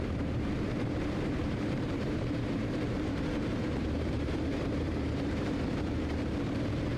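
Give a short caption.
Yak-50's nine-cylinder Vedeneyev M-14P radial engine and propeller running hard in flight, heard loud from inside the cockpit with rushing air.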